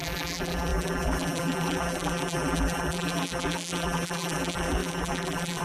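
River water rushing over a rocky rapid: a steady, even roar of white water.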